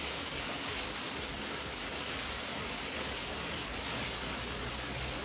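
Steady, even hiss with no distinct knocks or clicks.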